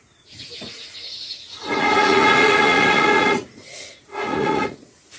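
A horn blowing one long, steady note, held for about a second and a half and starting about two seconds in.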